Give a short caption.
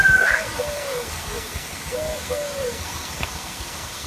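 Birds calling outdoors.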